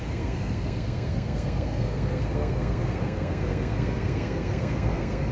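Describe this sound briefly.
Steady cabin noise of a jet airliner on approach, a low rumble of engines and rushing air heard at a window seat.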